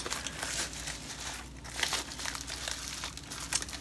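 Small parcel's packaging being unwrapped by hand: faint, irregular crinkling with scattered crackles.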